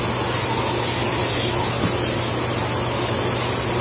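Crisco aerosol cooking spray hissing in one long, steady spray as it coats large metal pans.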